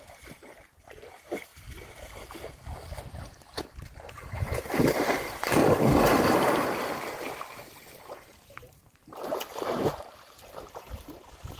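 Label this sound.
water splashing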